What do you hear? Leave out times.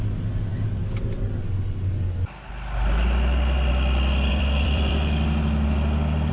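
John Deere farm tractor's diesel engine running steadily in the field.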